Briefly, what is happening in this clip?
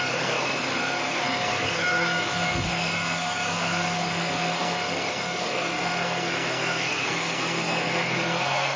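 Fakir Darky upright stick vacuum cleaner running steadily while its floor head is pushed over a laminate floor: an even motor hum with a few held tones.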